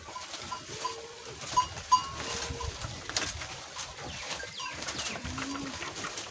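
Goats browsing on leafy branches: leaves rustling and crackling as they are pulled and torn, with a few short low calls and small repeated chirps behind.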